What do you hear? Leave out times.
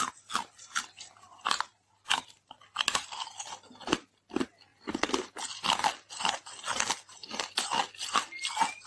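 Hard frozen ice being bitten and chewed close to the mouth: rapid, irregular crunching and cracking with short pauses between bites.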